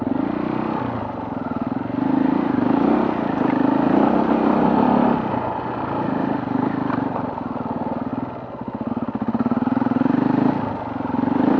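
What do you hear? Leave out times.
Off-road motorcycle engine under way on a forest trail, revving up and down with the throttle, with brief drops in pitch and loudness each time the throttle closes.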